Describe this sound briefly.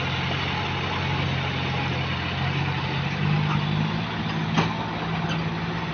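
Diesel tractor engines running hard under heavy load as the tractors pull against each other, a steady low engine drone over a dense haze of noise.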